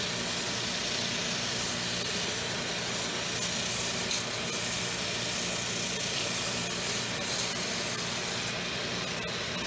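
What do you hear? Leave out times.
Shoe-repair finishing machine running steadily, with a sole being sanded against it.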